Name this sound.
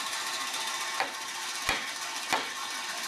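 wood knock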